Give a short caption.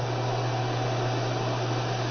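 Steady low hum under an even hiss, constant throughout, with no other distinct sound.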